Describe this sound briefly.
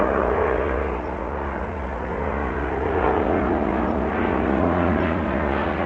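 Airplane flying overhead.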